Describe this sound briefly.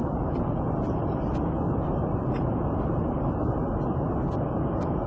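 Steady, loud airliner cabin noise: an even rumble of engine and air noise, heaviest in the low end, that does not change.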